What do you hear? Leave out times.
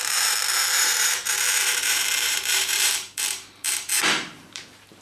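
Carbide scoring wheel of tile cutting pliers scoring a curved line across a glazed ceramic tile under firm pressure: a steady gritty scratching.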